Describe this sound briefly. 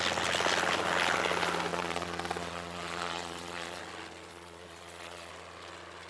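Eurocopter EC130 helicopter running close by.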